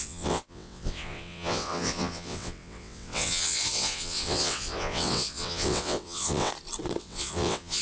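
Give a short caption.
A person biting and chewing chunks of clear ice: a dense, irregular run of sharp cracks and crunches.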